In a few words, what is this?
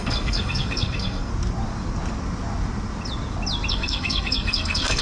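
bird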